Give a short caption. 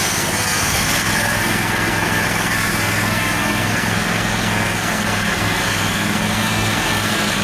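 61-inch Scag Cheetah zero-turn mower with its 34-horsepower engine running steadily at mowing speed, a continuous, even engine hum.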